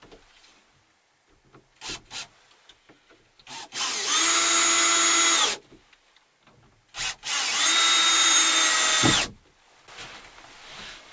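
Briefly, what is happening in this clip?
Cordless drill working into a wooden board.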